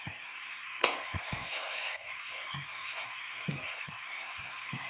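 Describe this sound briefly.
Ghee melting in a hot metal kadai with a faint, steady sizzle, while a spatula pushes it around.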